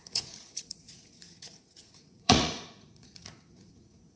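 Scattered light taps and clicks, with one louder knock about two and a half seconds in.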